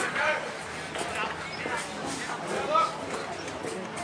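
Indistinct voices calling out in short bursts, too distant or muffled for words to come through.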